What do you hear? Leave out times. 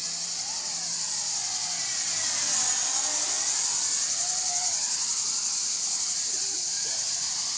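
WLToys V333 Cyclone II quadcopter flying at full speed: a steady, high electric-motor and propeller buzz whose pitch sweeps up and down as it flies around.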